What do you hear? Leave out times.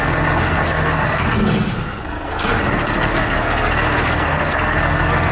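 Rear-loading garbage truck running steadily at idle while its bin lifter works.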